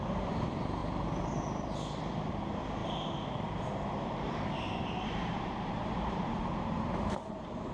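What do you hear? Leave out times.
Go-kart engines running steadily as karts pull out of the pit lane and drive round an indoor track, with a few short knocks on top.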